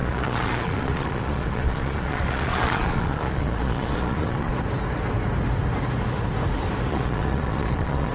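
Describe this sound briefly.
Road and engine noise heard inside a moving car.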